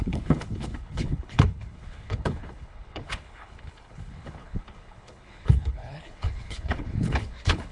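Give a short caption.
Parkour runners' hands and feet striking wooden decking and plywood walls while vaulting: a string of irregular knocks and thuds, with low rumble underneath.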